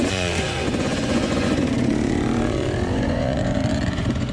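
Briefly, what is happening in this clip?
Dirt bike engine being ridden on a gravel road, its pitch rising and falling several times in quick succession as the rider works the throttle.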